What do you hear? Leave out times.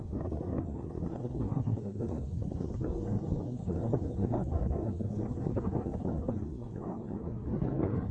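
Wind buffeting the camera microphone: an uneven low rush that swells and dips in gusts.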